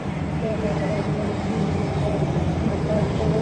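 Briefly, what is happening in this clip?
A pack of Ministox stock cars racing round an oval: several small engines running together in a steady drone, their pitch wavering up and down as the cars pass and circulate.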